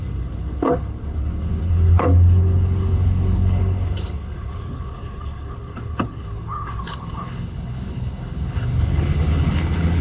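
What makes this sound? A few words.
wood knock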